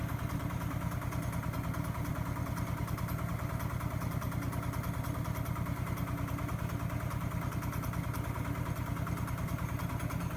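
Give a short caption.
Small household rice mill running steadily, belt-driven by the single-cylinder diesel engine of a two-wheel walking tractor, which chugs at an even rapid beat through the whole stretch.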